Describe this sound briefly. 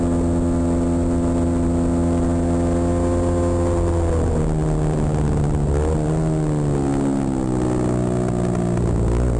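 Kawasaki KSR110's air-cooled single-cylinder four-stroke engine held at high revs, its pitch creeping slowly upward as it accelerates along a straight.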